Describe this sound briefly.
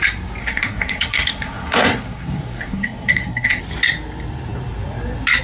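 Short, lightly ringing metal clicks and clinks as a screwdriver and the steel parts of a downhole tool knock against each other and against a steel workbench.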